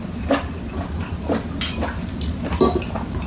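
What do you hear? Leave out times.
Metal fork and spoon clinking and scraping against a plate in irregular light clicks.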